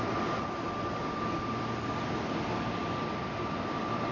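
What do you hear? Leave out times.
ATR 72-500 twin-turboprop airliner on landing approach, flying over with a steady propeller and engine drone.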